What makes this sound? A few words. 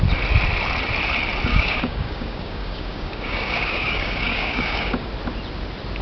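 fishing reel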